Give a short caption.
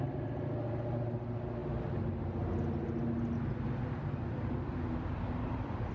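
Road traffic: several cars driving past close by, one after another, a steady mix of engine and tyre noise.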